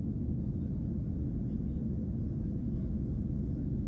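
Steady low cabin noise of a Boeing 737-800 in the climb: its CFM56-7B turbofans and the airflow over the fuselage, heard from a window seat over the wing, with a faint steady hum in it.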